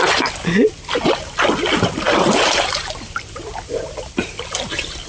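Splashing and sloshing in shallow water for about two seconds, then dying away to a few faint ticks and small splashes.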